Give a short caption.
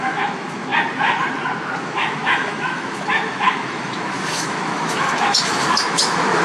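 Baby macaque crying.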